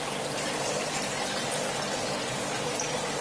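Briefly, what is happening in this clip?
Steady running and bubbling water of a large aquarium's aeration and water circulation, over a low steady hum.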